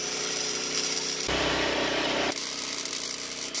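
Arc welding on a car's exhaust pipe underneath the car: a steady hiss with a faint hum running through it. It turns louder and harsher for about a second in the middle.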